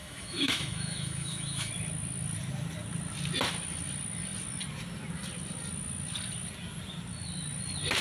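Axe blows chopping into the ground beside a mud-stuck tractor's front wheel: three heavy strikes about three seconds apart, the last followed quickly by two lighter knocks, over a low steady hum.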